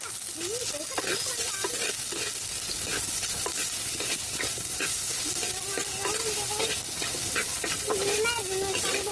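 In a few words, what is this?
frying food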